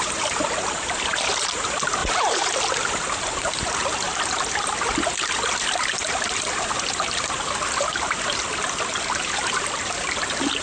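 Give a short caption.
Shallow stream trickling steadily, with scattered knocks and scrapes from handling small animals in a plastic bucket.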